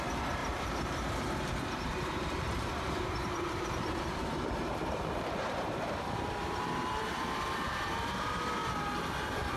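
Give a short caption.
Military armoured vehicle's engine and drive running loud and steady while under way across grass.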